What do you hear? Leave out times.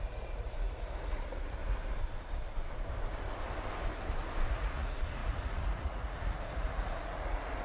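Jet airliner passing, its engine whine falling slowly in pitch as it goes by, over a steady low rumble.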